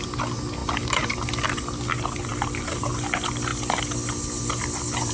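A giant-breed dog gnawing a raw chicken leg quarter: wet chewing with irregular sharp crunches of bone, the loudest about a second in and again a little after three seconds, over a faint steady low hum.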